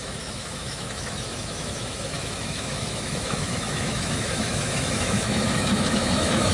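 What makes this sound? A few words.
steam train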